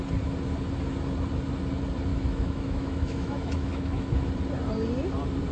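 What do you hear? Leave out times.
Car engine idling, heard from inside the car as a steady low hum. A few short, faint voices call out over it.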